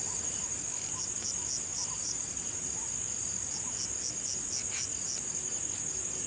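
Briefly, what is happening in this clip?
Steady high-pitched trill of crickets.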